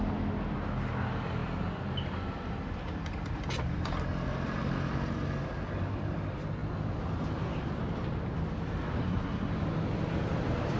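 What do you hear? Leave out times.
Steady rumble of motor vehicles running and passing on the road outside, their engine hum shifting as they come and go, with a few sharp clicks of hand tools on metal.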